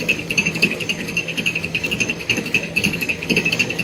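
Spinning reel being cranked steadily to wind line onto its spool from a supply spool, giving a fast, even mechanical ticking.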